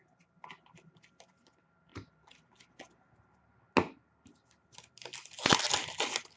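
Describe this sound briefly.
Upper Deck hockey card pack wrappers being torn open one after another.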